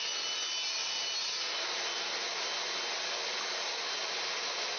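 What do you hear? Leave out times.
Benchtop table saw running with a steady motor whine as its blade cuts boards, ripped along the fence and crosscut on a sled.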